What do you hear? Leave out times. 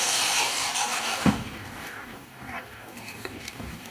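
Zip-line trolley running down a steel cable.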